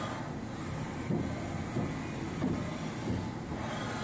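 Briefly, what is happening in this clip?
2005 Haas VF-9/50 CNC vertical mill running, its table traversing under the spindle.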